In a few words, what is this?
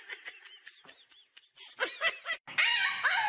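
dog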